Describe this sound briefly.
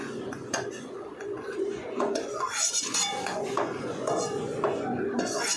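Steel ladle scraping and clinking against a non-stick kadhai while stirring in a little ghee.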